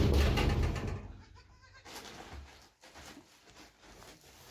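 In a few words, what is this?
goat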